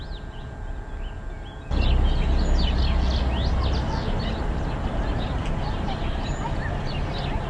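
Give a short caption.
Many small birds chirping in quick short calls over a steady background hiss.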